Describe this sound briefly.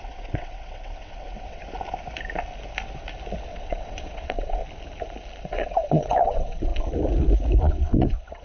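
Underwater sound picked up by a camera in the sea: a steady low wash of water with scattered sharp clicks, broken by several loud gurgling bursts of moving water.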